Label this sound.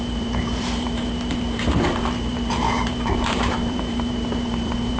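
animals playing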